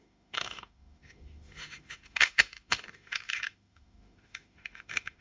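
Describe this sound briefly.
HS H11 RDR (Springfield Hellcat RDR) 9 mm polymer-frame pistol being handled and field-stripped: irregular clicks, rubs and scrapes of its steel and polymer parts.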